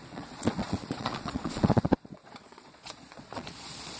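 Handling noise close to the microphone: a quick run of irregular knocks and rustles, the loudest just before the middle, then a sudden drop to quiet with a few fainter knocks near the end.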